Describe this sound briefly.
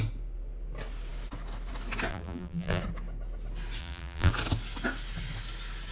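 Irregular knocks and rustles as raw chicken wings are handled in a plastic tray, with two louder knocks. After a sudden cut, tap water runs steadily into a stainless steel sink while the wings are rinsed by hand under the stream.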